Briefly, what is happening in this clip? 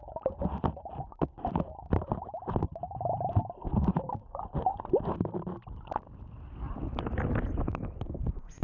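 Water splashing and gurgling around a body-worn camera as a swimmer strokes through a river, the camera dipping under water so the sound turns muffled and bubbly, with many small pops and splashes.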